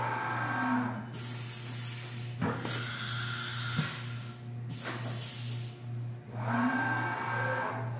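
Haas VF-5 vertical machining center making rapid axis moves: the axis drives whine, with the pitch gliding down and up as the table and spindle head speed up and stop. Two rushing hisses of about a second each come in about one and a half seconds in and again about four and a half seconds in.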